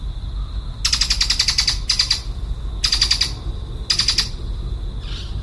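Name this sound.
bird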